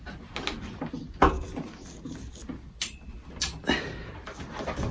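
A few sharp clicks and knocks from a HiteRite dropper seatpost being worked by hand: the saddle pushed down and springing back up.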